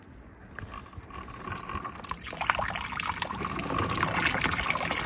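Water poured from a plastic tub onto plastic sheeting, splashing and trickling down it; it starts faintly and grows louder and steady about two and a half seconds in.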